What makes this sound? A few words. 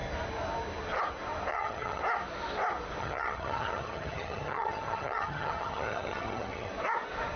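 dog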